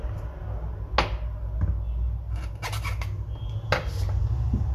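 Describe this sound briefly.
Small tools and wire being handled over a phone circuit board during a jumper-wire repair: a few sharp clicks and snips.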